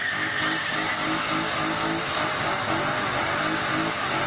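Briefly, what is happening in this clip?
Old muscle car engines at full throttle down a drag strip, rising in pitch and dropping back as they shift gears.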